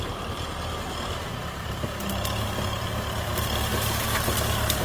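Kubota M6040SU tractor's diesel engine running steadily at low speed as the tractor moves through grass. In the second half a few light cracks and clicks come through as the front blade pushes into dry brush.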